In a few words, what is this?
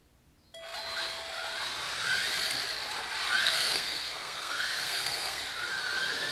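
slot car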